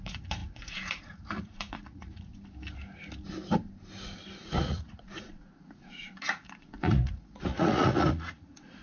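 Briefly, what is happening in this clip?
Kitten eating soft pâté-type cat food from a plastic bowl: a long run of small wet chewing and smacking clicks, with a few louder knocks.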